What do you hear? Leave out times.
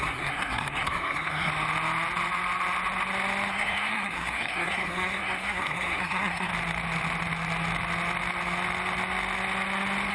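Formula Enterprise open-wheel race car's engine heard onboard at racing speed.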